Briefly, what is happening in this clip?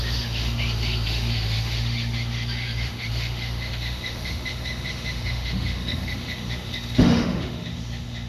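Diesel engine of a small earthmoving machine running steadily.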